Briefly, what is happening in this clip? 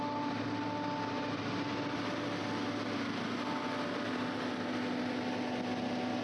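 Diesel engines of a self-propelled forage harvester and a John Deere tractor pulling a silage wagon alongside it while chopping haylage.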